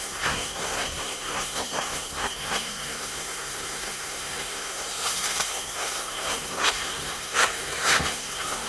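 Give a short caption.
Bamix hand blender running at low speed in a plastic bowl of Yorkshire pudding batter: a steady, slightly wavering motor whine, with a few sharp clicks scattered through it.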